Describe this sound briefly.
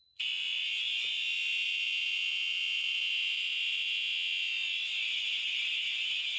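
Fire alarm horns, among them a Siemens MT horn strobe, sounding one loud, steady continuous horn tone, set off by a manual pull station.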